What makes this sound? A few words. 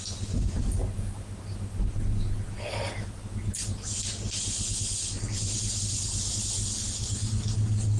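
e-cigarette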